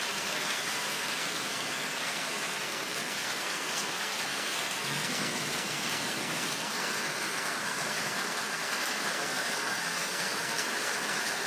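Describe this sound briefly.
Rain falling steadily during a thunderstorm, an even hiss.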